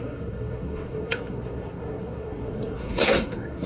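One short, sharp sniffle through the nose about three seconds in, from a woman who has been crying, with a faint click about a second in.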